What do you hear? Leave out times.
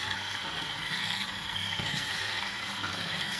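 Electric hand mixer running steadily with its dough hooks, kneading chunks of cold butter into flour for a butter-cookie dough. The motor whirs at an even pitch.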